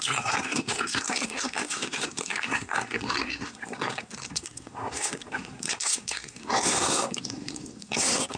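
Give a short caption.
Close-miked slurping of Yeul Ramen instant noodles off a fork, in several long pulls, with wet chewing and smacking between them.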